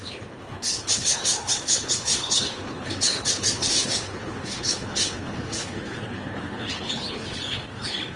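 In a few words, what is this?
bird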